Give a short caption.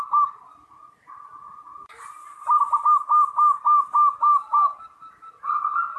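Zebra dove (perkutut) cooing.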